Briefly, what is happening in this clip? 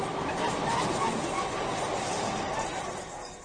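Diesel-hauled freight train of cement tank wagons passing on a curve.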